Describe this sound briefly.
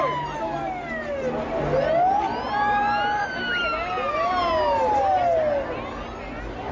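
Several police sirens wailing at once, each slowly sweeping up and down in pitch and overlapping one another, over the chatter and shouting of a large street crowd.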